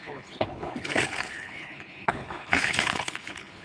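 Hammer striking a concrete block wall during manual demolition: two sharp blows, with masonry breaking apart, and voices in the background.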